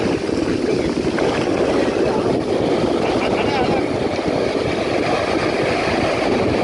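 Small surf waves breaking and washing up a sand beach, with wind buffeting the microphone, a steady rough rushing throughout.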